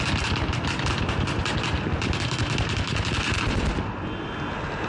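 A rapid, irregular string of sharp cracks and bangs from the final display downrange, several a second. It stops suddenly about four seconds in.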